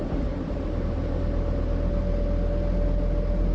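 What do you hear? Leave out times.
Cabin noise of a Scania Citywide articulated city bus: a steady low engine and drivetrain drone, with a thin whine that slowly drifts up and down in pitch.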